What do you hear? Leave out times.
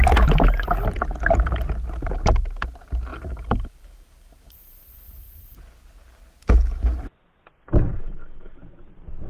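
Muffled underwater rumbling, sloshing and knocking picked up through a submerged camera.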